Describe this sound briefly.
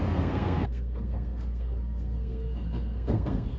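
Interior running noise of a Tokaido Line local electric train at speed: a loud, steady rush with a low hum.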